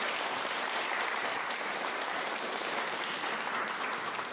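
Audience applauding, a steady clapping that starts to fade near the end.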